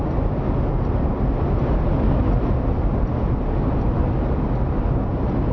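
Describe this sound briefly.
Road and wind noise of a car driving at highway speed.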